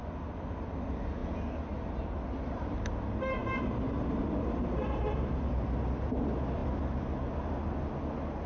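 Robin R3000/140 light aircraft's single piston engine and propeller droning overhead, swelling towards the middle and then easing off as it passes. Two short pitched tones sound about a second and a half apart.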